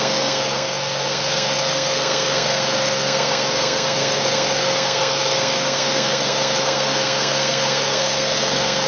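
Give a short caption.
Pressure washer spraying a soapy rug: a steady hiss of high-pressure water, with a steady hum underneath.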